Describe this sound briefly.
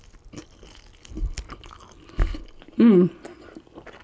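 Close-miked chewing of a bite of fried chicken.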